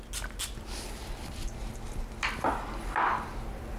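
A Tiziana Terenzi perfume bottle handled with light clicks, then its atomizer sprayed twice in short spritzes about a second apart, the second one the louder.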